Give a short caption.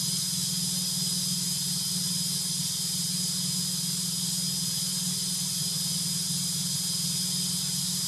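Single-engine light aircraft's piston engine and propeller, heard from inside the cabin, running steadily in flight, with a thin steady high whine over it.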